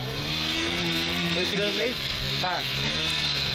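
A motor vehicle engine running close by on the road, its hum rising and then falling gently in pitch as it goes past, with voices talking over it.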